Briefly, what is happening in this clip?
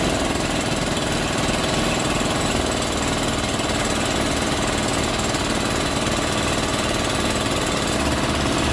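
Small fishing boat's engine running steadily.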